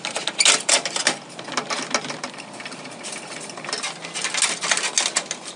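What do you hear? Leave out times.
Clicks, taps and light metal clatter from a desktop computer being assembled by hand: a screwdriver working in the steel case and plastic cable connectors pushed into place.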